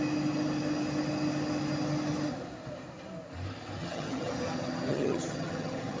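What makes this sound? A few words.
truck engine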